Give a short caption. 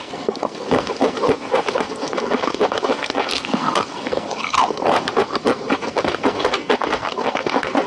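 Close-miked crunching: something brittle is bitten and chewed, giving dense crisp crackles and snaps with louder cracks among them.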